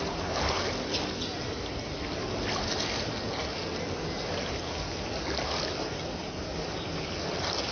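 Water splashing softly from a swimmer's arm strokes close beside a kayak, every second or two, over a steady low rumble of water and wind on the microphone.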